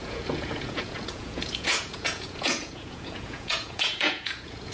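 A person eating seafood-boil food close to the microphone: soft wet chewing with sharp mouth smacks, a few about two seconds in and a quick cluster near four seconds as sauce is sucked off the fingers.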